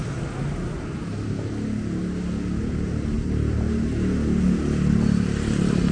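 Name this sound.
traffic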